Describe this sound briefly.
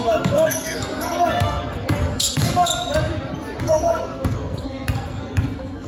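Basketball being dribbled on a hardwood gym floor during a game, repeated bouncing thuds echoing in a large hall, with players' and spectators' voices throughout.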